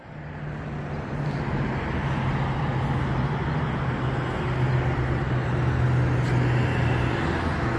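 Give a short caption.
Busy road traffic close by: cars and heavy vehicles driving past with a steady low engine hum under the noise of the tyres.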